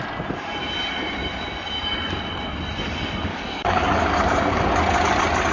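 Class 37 diesel locomotive (English Electric V12) hauling coaches on curved station track. At first it is a distant rumble with thin, high, steady squealing tones from the wheels on the curves. About three seconds in it jumps to a louder, closer engine sound with a run of sharp clicks and rattles.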